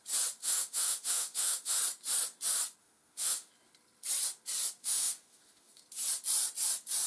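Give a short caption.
Hand sanding of a vintage ignition coil's body.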